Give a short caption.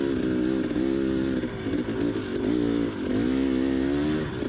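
KTM 300 XC two-stroke single-cylinder dirt bike engine under way.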